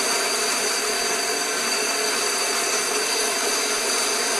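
Inland DB-100 band saw running steadily with a diamond blade grinding through a glass bottle under light hand pressure, its blade kept wet by a water drip. A steady whir and hiss with a thin high tone over it, unchanging throughout.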